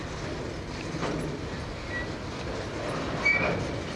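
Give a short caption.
Loaded coal hopper cars rolling slowly in reverse: a steady rumble of steel wheels on rail with occasional knocks and a few short, high wheel squeals.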